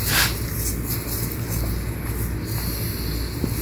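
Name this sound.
gauze dressing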